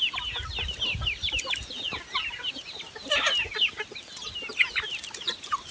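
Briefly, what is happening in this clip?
A flock of half-grown chickens peeping and cheeping nonstop, many short falling calls overlapping.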